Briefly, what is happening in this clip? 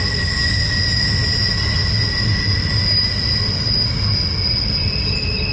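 Norfolk Southern freight train's wheels squealing as it rounds a curve.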